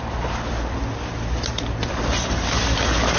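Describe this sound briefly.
Handling of a nylon bivvy bag and metal tent pegs during pitching.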